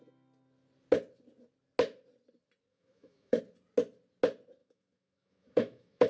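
Knife chopping through raw chicken onto a round wooden chopping board: seven sharp knocks in uneven groups, each with a short ring.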